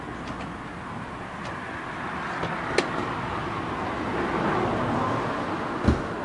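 Street traffic running steadily, swelling as a vehicle passes around the middle, with a sharp click about two and a half seconds in and a car door shutting with a thump a little after five and a half seconds in.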